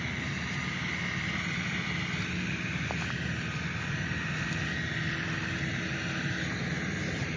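Engine of a rice threshing machine running at a steady speed, a constant drone without change.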